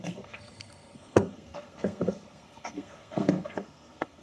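Small knocks and clicks of hand tools, a plastic funnel and shotgun shells being handled on a wooden tabletop while a 12-bore shell is hand-reloaded. A single sharp knock about one and a half seconds in is the loudest.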